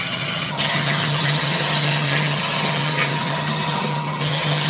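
A benchtop belt sander running steadily while a strip of plywood is held against its belt. The first moment, before a sudden change, is the tail of a bandsaw's running hum.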